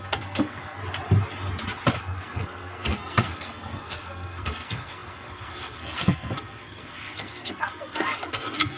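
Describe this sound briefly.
Irregular knocks, clacks and scrapes of a long-handled mop being worked over the floor of a bus driver's cab.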